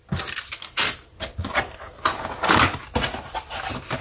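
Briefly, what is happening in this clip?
Cardboard box being opened by hand: the flap is pulled open and the stand inside slides against the cardboard, with rustling of the plastic blister packs moved aside.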